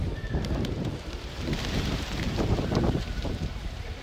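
A large flock of feral pigeons taking off together, a loud rush of many wingbeats that swells about two seconds in, with wind buffeting the microphone.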